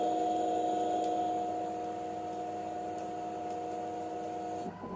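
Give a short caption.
Denford Novaturn CNC lathe running under program, its spindle turning the workpiece while the tool takes a cut, with a steady whine of several held notes.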